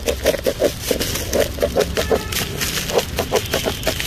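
Scissors cutting through bubble wrap: a quick, irregular series of short snips and plastic crackles.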